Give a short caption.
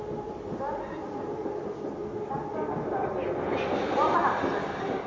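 Railway station ambience.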